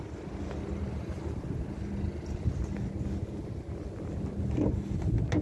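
Rear door of a 2020 Lincoln Nautilus SUV being opened: two sharp clicks of the handle and latch, under a second apart, near the end, over steady low background noise.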